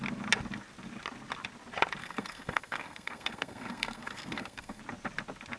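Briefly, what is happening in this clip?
Underwater sound heard through a submerged GoPro's waterproof housing: a muffled wash of water noise with many small, irregular clicks and ticks throughout.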